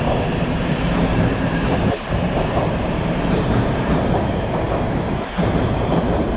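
TTC T1 subway train running past the platform, a steady loud rumble of wheels on rail and traction motors, dipping briefly twice as the train goes by.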